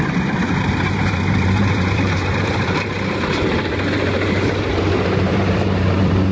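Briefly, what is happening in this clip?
Kubota rice combine harvester running as it cuts and threshes rice, its diesel engine and threshing gear making a steady, loud mechanical din.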